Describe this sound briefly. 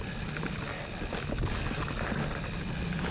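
Mountain bike riding a dirt trail: a steady rumble of tyres and wind on the microphone, broken by sharp knocks and rattles as the bike goes over bumps.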